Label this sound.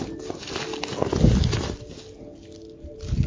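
plastic bag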